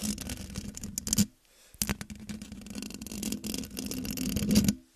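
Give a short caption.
Fingernails scratching and rubbing directly on a microphone's metal mesh grille, heard right up on the mic as a dense, rumbling scratch.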